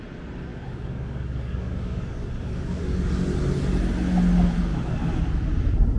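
A motor vehicle passing: a low engine rumble and tyre noise swell to a peak about three and a half to four and a half seconds in, then ease off.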